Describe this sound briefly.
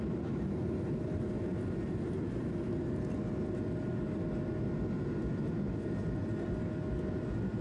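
Airbus A220's Pratt & Whitney geared turbofans and landing-gear rumble heard from inside the cabin as the airliner rolls on the ground. A steady low rumble with a thin, even engine whine on top, and no change in loudness.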